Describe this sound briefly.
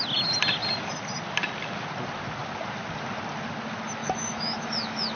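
Birds chirping in short repeated phrases over a steady rush of flowing water, with a few sharp clicks and splashes of liquid being poured.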